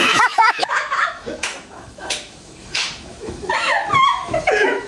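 A loud rushing noise that cuts off about half a second in, then bits of excited voices with four sharp smacks about two-thirds of a second apart.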